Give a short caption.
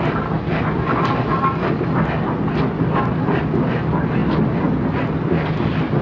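Great Western Railway steam locomotive working: a steady, loud rumble with irregular clanks and knocks.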